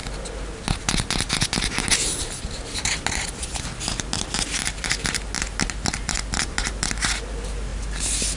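Fingertips and nails scratching and flicking along a ridged plastic object held against the microphone: a fast, irregular run of sharp clicks. Near the end comes a short hiss of about a second.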